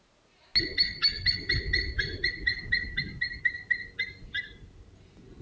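After a click about half a second in, a bird calls a run of about fifteen clear, evenly spaced notes, roughly four a second, fading and slowing slightly over some four seconds. A low rumble of background noise runs under it.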